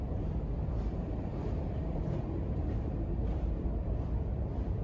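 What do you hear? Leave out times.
New York City subway train of R46 cars moving along the platform with a steady heavy rumble of wheels on rail.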